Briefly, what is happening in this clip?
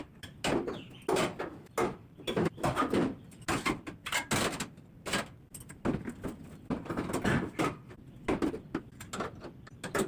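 Stainless steel plates and bowls clanking and rattling against a stainless steel wall-mounted dish rack as they are set into it one after another, in many irregular sharp clanks, some briefly ringing.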